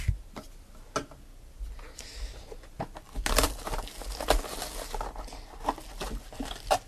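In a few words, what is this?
card pack handling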